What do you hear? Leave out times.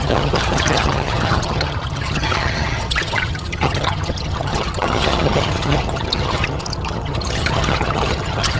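Choppy lake water lapping and sloshing against a camera held at the water's surface, with irregular small splashes and a steady low rumble of wind on the microphone.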